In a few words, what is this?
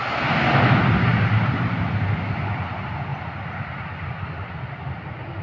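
airplane engine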